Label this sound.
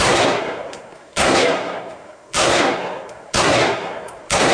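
rifle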